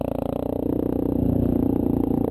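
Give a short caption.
2009 Honda CRF230L dual-sport's single-cylinder four-stroke engine running as the bike rides the trail, its pitch rising and falling with the throttle.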